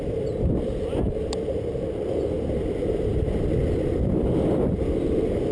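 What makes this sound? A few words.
longboard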